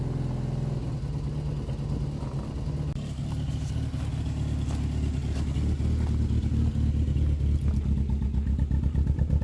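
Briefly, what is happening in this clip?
A Mk2 VW Golf GTI 16v four-cylinder engine with Bosch K-Jetronic fuel injection running at a steady idle.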